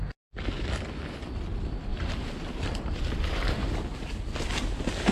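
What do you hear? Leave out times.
Footsteps pushing through dry leaf litter and tall grass, with crackling and rustling of the vegetation.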